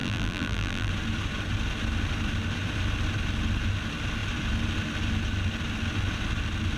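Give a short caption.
Cessna 172's four-cylinder piston engine and propeller running steadily in flight, an even drone heard inside the cabin.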